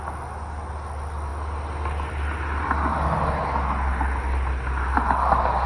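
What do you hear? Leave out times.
Traffic noise from the road bridge overhead.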